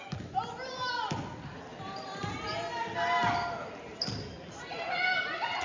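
Basketball bouncing on a hardwood gym floor, a run of low thuds starting under half a second in, with players' and spectators' voices echoing in the gym.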